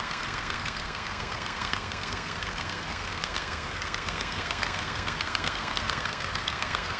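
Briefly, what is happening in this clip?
HO-gauge model trains running, a red KiHa 40 series railcar model and a train of tank wagons: a steady, even rattle of small metal wheels on the track with motor hum.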